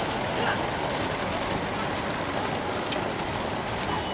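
Steady rushing noise of a moving vehicle and wind, even throughout.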